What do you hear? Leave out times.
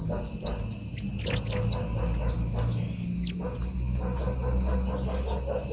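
A feeding flock of small birds, common waxbills and saffron finches among them, chirping over a steady high insect buzz.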